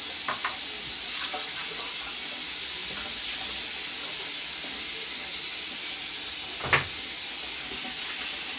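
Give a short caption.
Kitchen faucet running into the sink with a steady hiss while dishes are washed by hand.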